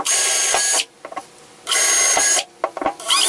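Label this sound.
drill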